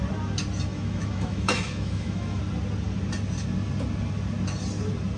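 A stainless-steel serving ladle scooping soup and clinking against the steel buffet tray and a ceramic bowl: one sharp clink about one and a half seconds in, a lighter one before it, and a few lighter ones later. Under it runs a steady low hum.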